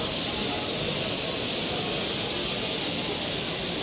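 Steady din of a bird-show hall: many small caged birds twittering together in a dense high chatter, with people talking faintly underneath.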